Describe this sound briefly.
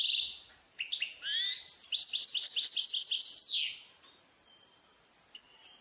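European goldfinch singing.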